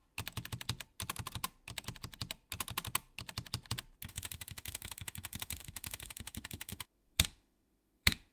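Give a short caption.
Typing on a Morgrie RKB68 low-profile mechanical keyboard with Kailh Choc V1 brown tactile switches and PBT keycaps: a fast run of continuous key clacks.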